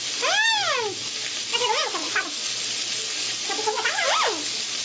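Pork belly sizzling steadily in a frying pan, with three short whines from a pet dog, each rising and then falling in pitch, about half a second, two seconds and four seconds in.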